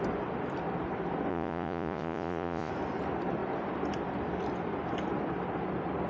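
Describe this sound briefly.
Hand-eating sounds: fingers mixing rice and curry on a plate, chewing and mouth smacks, heard as many faint small clicks over a steady, even background noise.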